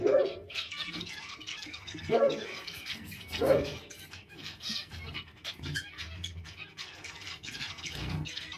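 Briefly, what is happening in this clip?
A colony of aviary finches, zebra finches among them, calling.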